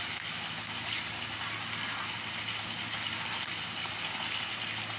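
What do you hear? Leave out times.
Oracle cards being handled and laid down, giving a few sharp clicks, over a steady low hum and background hiss.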